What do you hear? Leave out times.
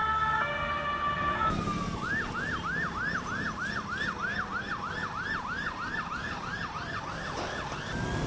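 Emergency vehicle sirens.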